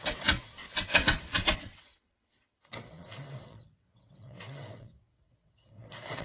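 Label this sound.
crawler engine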